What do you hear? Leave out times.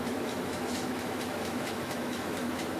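Electric oven running.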